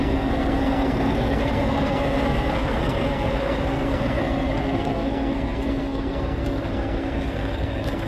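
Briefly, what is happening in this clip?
Scania R580 truck's 16-litre V8 diesel engine idling steadily.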